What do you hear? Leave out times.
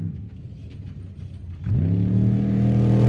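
Off-road race car engine at full throttle, approaching and passing close by.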